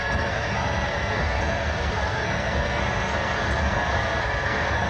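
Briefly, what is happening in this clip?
Inside a moving passenger train carriage: the steady rumble of the wheels running on the rails, with a faint steady high whine.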